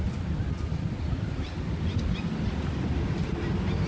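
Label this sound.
bird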